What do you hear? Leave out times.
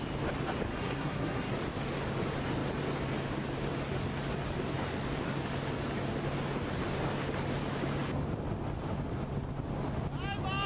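Outboard motor running at speed, a steady low hum under the rush of wind on the microphone and water off the hull.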